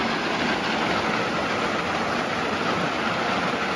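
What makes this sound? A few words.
dumped rock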